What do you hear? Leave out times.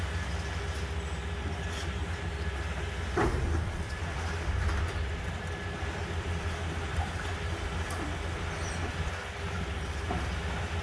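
Hitachi 490 demolition excavator's diesel engine running steadily under load with a faint steady whine, while its crusher jaw breaks concrete: crunching and falling rubble.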